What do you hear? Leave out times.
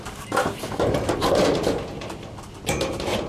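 Cordless drill/driver backing screws out of the carrier rail overhead, run in three short bursts, its whine rising and falling with each trigger pull. Before the drill runs there is a long stretch of knocking and rattling.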